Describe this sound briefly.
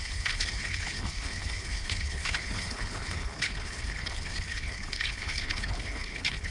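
Cross skates with pneumatic tyres rolling over loose gravel, a steady crunching hiss.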